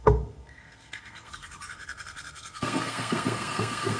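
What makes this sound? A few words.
toothbrush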